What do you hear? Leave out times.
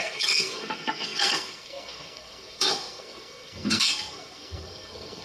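Metal ladle stirring vegetables as they fry in an aluminium pressure cooker.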